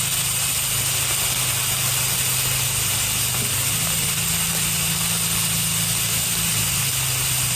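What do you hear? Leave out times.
Pork slices sizzling on the hot metal dome of a sindat (mookata) grill pan, a steady frying hiss with a low hum underneath.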